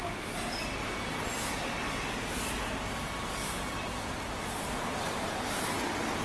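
Street traffic: a steady hum of cars and motor scooters on a town street, with soft swishes recurring about once a second.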